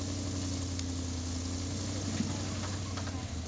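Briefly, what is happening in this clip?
A lifted small pickup truck's engine running steadily under load as the truck crawls up a steep dirt bank.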